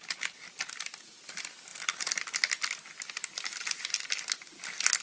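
Clear plastic zip-lock bag crinkling as fingers handle and flex it: a faint run of irregular soft crackles.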